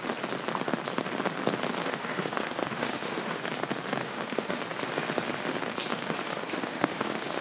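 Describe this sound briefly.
Rain falling on an umbrella canopy and splashing onto the ground: a dense, steady hiss of many fine drop hits.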